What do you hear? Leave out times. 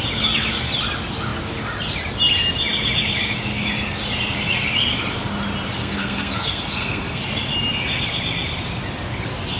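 Small birds chirping again and again in many short calls, over a steady low hum.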